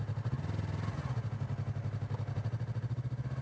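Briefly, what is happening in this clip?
Yamaha motorcycle engine running steadily at low town speed, heard from the bike itself.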